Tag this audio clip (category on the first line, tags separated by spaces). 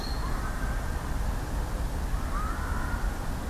Soundscapes > Nature
soundscape raspberry-pi alice-holt-forest modified-soundscape sound-installation weather-data field-recording nature artistic-intervention natural-soundscape Dendrophone data-to-sound phenological-recording